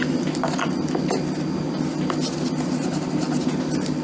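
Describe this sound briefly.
Soft handling sounds of pink fondant being pressed onto and peeled off a textured embossing plate, with scattered small clicks and taps on a wooden board.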